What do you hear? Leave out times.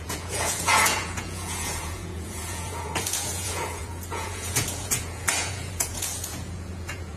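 Lengths of square steel tubing being handled and set down on a wooden workbench: scattered metallic clinks and knocks over a steady low hum.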